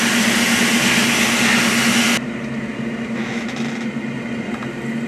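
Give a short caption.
Steady whirring hum with airflow hiss from fan-driven soldering bench equipment.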